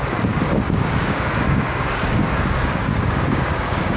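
Wind buffeting the microphone: an uneven low rumble that comes and goes in gusts.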